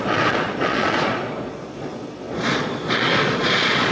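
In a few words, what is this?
torch flame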